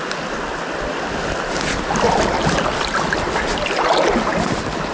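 River water running, a steady rushing that grows louder for a few seconds in the middle, with a few faint clicks.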